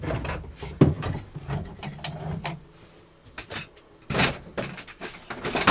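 Knocks and scraping as a foot pump mounted on a wooden shelf bracket is pushed into a tight opening in a galley cabinet: sharp knocks at the start and about half a second in, then two louder scrapes near the end.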